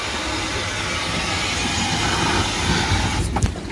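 Water from a garden hose running over the vehicle's body and rear quarter panel, heard from inside as a steady hiss that grows slightly louder. About three and a half seconds in come a couple of sharp clicks as a hand handles the plastic interior trim.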